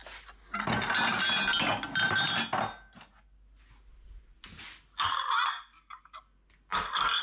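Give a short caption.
Dishes, cups and cutlery clinking and clattering as they are handled and stacked, in several separate bouts.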